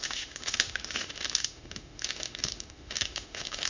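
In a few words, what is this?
card pack wrapper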